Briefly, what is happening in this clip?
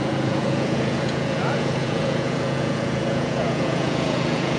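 A steady low mechanical hum, like an idling engine, with indistinct voices in the background.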